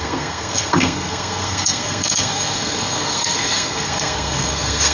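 A faint steady hum with a handful of short, sharp clicks and taps at irregular moments, the loudest a little over half a second in and about one and a half seconds in.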